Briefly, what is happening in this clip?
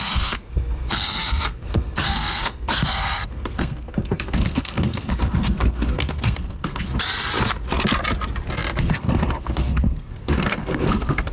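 Cordless drill backing screws out of a Keurig coffee maker's plastic housing.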